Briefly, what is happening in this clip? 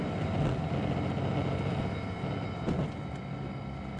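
Caterpillar C13 ACERT inline-six diesel of a 2007 MCI D4500CL coach, heard from on board.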